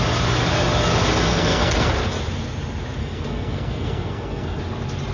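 Hot-water cabinet parts washer running with a steady rushing noise and hum. About two seconds in there is a sharp click and the noise drops to a lower, steady level.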